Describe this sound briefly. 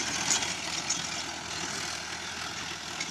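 Sonalika DI 750 RX tractor's diesel engine running steadily under load while it drives a 42-blade rotavator tilling dry soil.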